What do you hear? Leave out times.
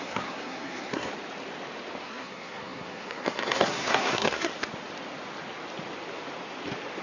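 A shallow rocky stream running steadily over stones.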